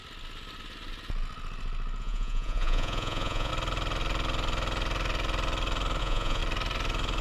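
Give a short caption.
Go-kart engines heard from a camera mounted on the kart, running at changing speeds.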